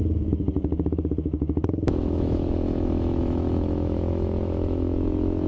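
KTM 390 Adventure's single-cylinder engine pulling away from a stop, its rapid low-rev firing pulses plain for about two seconds. A sharp click comes about two seconds in, and after it the engine runs more steadily as the bike gathers speed.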